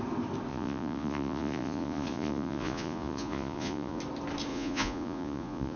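A scatter of light clicks and taps over a steady low hum, with a few sharper clicks about three and a half to four and a half seconds in.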